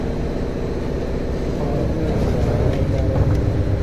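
Steady low mechanical hum of a liquid soap filling machine running, with a few constant tones above it and no distinct strokes or clicks.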